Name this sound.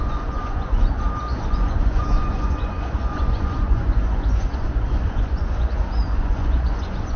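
reversing alarm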